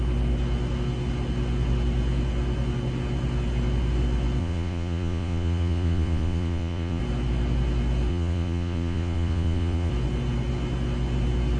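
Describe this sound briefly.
Steady low mechanical hum with a faint hiss of room background noise, unchanging throughout.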